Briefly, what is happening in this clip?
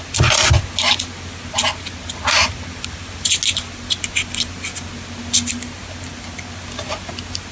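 Irregular small clicks, taps and scrapes of an Apple Watch and its straps being handled as the silicone band is slid out and a Milanese mesh band fitted.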